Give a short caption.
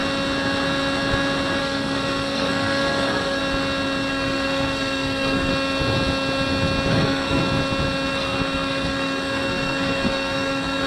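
Hubsan Spyhawk model plane's electric motor and propeller running at a steady pitch, heard from the camera mounted on the plane, over a rush of air.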